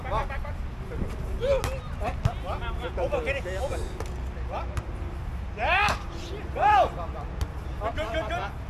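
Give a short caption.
Grass volleyball being played.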